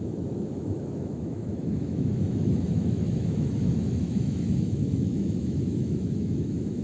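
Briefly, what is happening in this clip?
Stormy sea surf.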